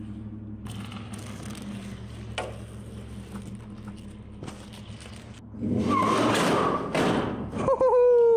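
A vehicle engine hums steadily, then about five and a half seconds in comes a loud rough scraping followed by a loud screech that falls in pitch, as the SUV hauls on the steel door by a cable. The sound cuts off sharply near the end.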